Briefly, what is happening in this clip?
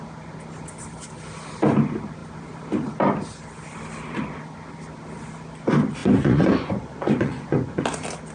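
Hard plastic toy animal figures handled and tapped down on a tabletop.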